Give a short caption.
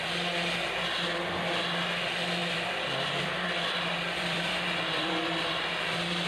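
High-pressure washer running without a break: a steady motor hum under the hiss of the water jet spraying against a ship's hull.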